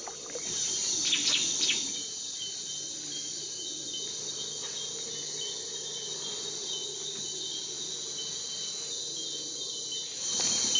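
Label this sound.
insects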